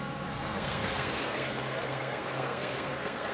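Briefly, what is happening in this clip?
Automatic pallet changer of a Mitsubishi ML3015LVP Plus II CNC laser cutter shuttling its pallets, over a steady machine hum with a constant whine.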